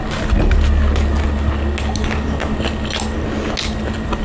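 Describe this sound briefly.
Close-up eating: a person biting into and chewing fried momos, with many sharp, irregular crisp crunches and chewing between bites.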